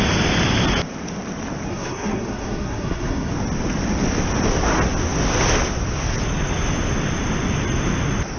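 Rushing whitewater heard close on a kayaker's helmet-camera microphone, with wind and splash noise on the mic. The sound changes abruptly about half a second in and again near the end, and swells around five seconds in as the kayak drops down the rapid.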